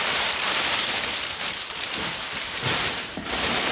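Crumpled brown kraft packing paper rustling and crinkling as it is pulled out of a cardboard box by the armful, in uneven surges with brief lulls.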